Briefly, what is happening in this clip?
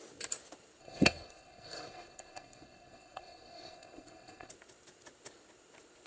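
Scattered light clicks and taps of an adjustable wrench and small brass throttle-linkage fittings being handled and turned.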